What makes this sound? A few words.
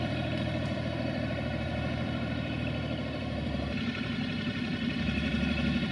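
tractor engine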